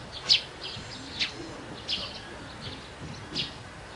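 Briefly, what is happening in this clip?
Small birds chirping.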